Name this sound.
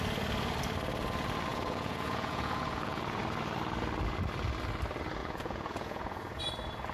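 vehicle engine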